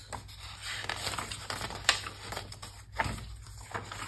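Paper pages of a handmade junk journal being turned by hand: soft rustling broken by a few sharp page flicks, the loudest about two seconds in.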